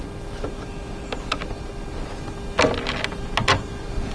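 Scattered clicks and small knocks of a hand tool turning the screw that holds the plastic top cover on a lawnmower engine, with two sharper clacks a little under a second apart near three seconds in.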